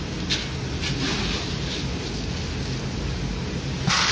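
Green (unroasted) coffee beans poured from a scoop into a plastic bucket: a short, loud rushing hiss near the end. Before it, a faint click and rustle as the scoop is worked into beans in a jute sack.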